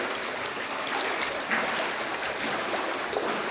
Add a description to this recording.
In an underground mine, to get into the "Butte" mine, we are forced to walk in a 1m30 deep water. It could get hard for material...